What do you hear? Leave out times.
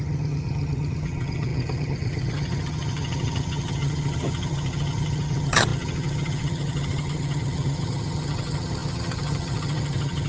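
1964 Studebaker Avanti's V8 engine idling steadily, heard from inside the cabin.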